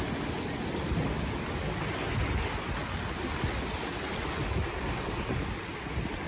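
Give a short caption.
Fast, churning river water rushing through a narrow channel below a dam, with irregular low rumbles of wind buffeting the microphone.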